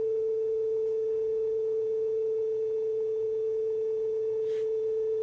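A single steady, pure test tone played back from cassette on the Sony deck's B transport, used to set tape speed by pitch, just after its speed trimmer has been adjusted so the tone reads on pitch. It cuts off suddenly at the very end.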